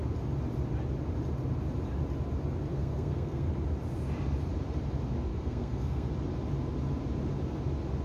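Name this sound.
engine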